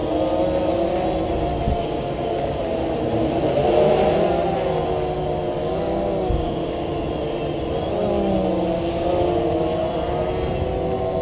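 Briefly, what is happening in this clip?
Multirotor drone's propellers whining, several tones wavering up and down in pitch together as the motors speed up and slow down to hold the craft steady.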